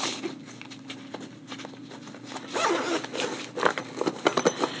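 Zipper on a gun case being pulled open: a quick run of short rasping clicks, with handling rustle, starting a little before halfway through.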